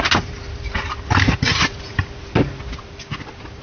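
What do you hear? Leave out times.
Hands clearing small radio parts off a desk: irregular clicks, clinks and knocks as screws, sockets and an old air variable capacitor are picked up and set down.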